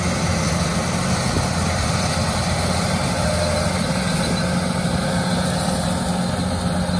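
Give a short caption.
Kubota DC-93 rice combine harvester running steadily while it cuts and threshes the last row of rice: a constant low diesel hum over the clatter of the threshing works.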